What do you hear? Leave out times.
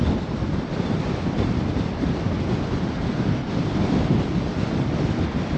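Steady wind and tyre rumble of a car driving at road speed on a highway.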